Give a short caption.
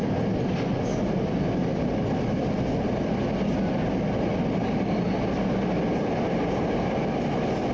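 Tokyo Metro Ginza Line subway train running through a tunnel, heard from inside the car: a loud, steady rumble of wheels on track.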